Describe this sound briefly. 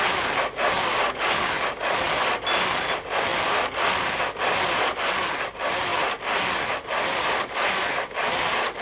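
Brother KH-950i knitting machine carriage pushed back and forth across the needle bed, knitting a programmed pattern.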